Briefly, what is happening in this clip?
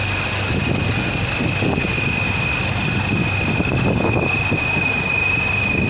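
Heavy diesel truck engine idling steadily with a low rumble, and a thin, steady high-pitched whine running alongside it.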